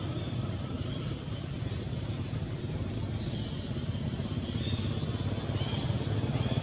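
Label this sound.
engine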